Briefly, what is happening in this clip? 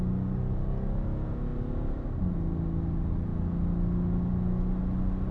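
Cabin sound of a DS7 Crossback's 2.0 BlueHDi 180 four-cylinder turbodiesel on the move.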